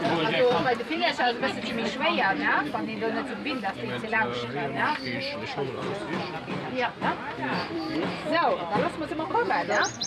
AAuf dem Sommer-Familienfest des Naturpark Hauses an einem Hör- Fühl und Riechstand.
Der Klang von Stimmen und Klangbeispielen. Im Hintergrund Hammergeräusche vom Schmiedestand.
At the summer family fair of the nature park house at a listen, feel and hear tent. The sound of voices and sound examples. In the background hammer sounds from the forging stand.
Hosingen, Luxembourg